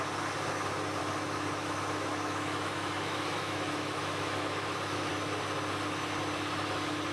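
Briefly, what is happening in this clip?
Mercedes-Benz OM603 inline-six turbodiesel with a Holset turbo, running steadily in a boat under way.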